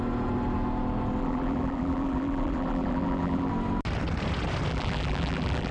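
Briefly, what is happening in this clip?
BMW E46 race car's engine pulling hard on track, heard inside the cabin.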